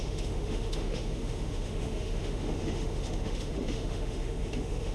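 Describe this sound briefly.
Excursion train rolling along the track: a steady, loud rumble with a constant low tone and scattered clicks from the wheels over the rails.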